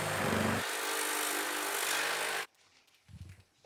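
Handheld power drill running steadily, then stopping abruptly a little under three seconds in.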